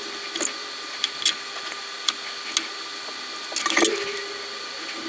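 Scattered small clicks and light taps from soldering fine wires onto a 3.5 mm headphone jack, with a small cluster about four seconds in, over a faint steady hum.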